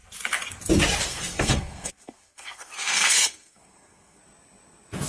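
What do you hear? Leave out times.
A string of short cookware handling sounds, with knocks and rattles as a boxed pan and its metal-knobbed lid are handled.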